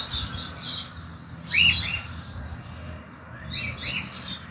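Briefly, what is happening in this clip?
Cockatiel calling.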